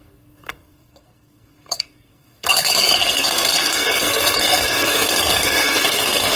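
Electric hand mixer whipping raw egg white in a bowl. After a couple of small knocks, the motor starts about two and a half seconds in with a rising whine, runs loud and steady for about four seconds, then cuts off suddenly.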